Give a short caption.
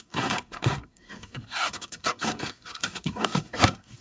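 Plastic lower dashboard trim panel of a BMW E46 being pulled and worked out of its brackets.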